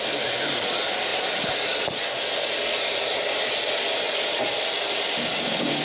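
Steady hiss of rushing water from drain-cleaning work on a grease-clogged kitchen drain line, with a single sharp click about one and a half seconds in.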